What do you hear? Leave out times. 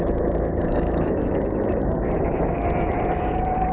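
Racing kart engine running under load on an onboard microphone, buried in heavy wind rumble.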